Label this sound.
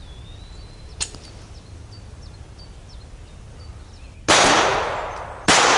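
pistol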